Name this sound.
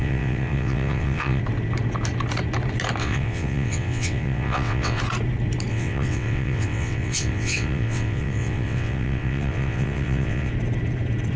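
colored pencil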